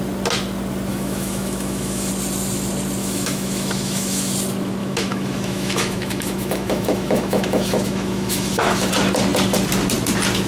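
A fork scraping and tapping against a nonstick skillet as a hot caramelized sugar, garlic and ginger mixture is scraped out: a few separate clicks at first, then a quick run of taps and knocks in the second half, the loudest about eight seconds in. A steady low hum runs underneath.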